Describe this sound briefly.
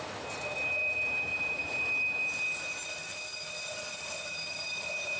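A passing CSX freight train, its steel wheels squealing against the rails over the rumble of the train. Several thin, high squealing tones are held over the noise, and the sound grows louder throughout.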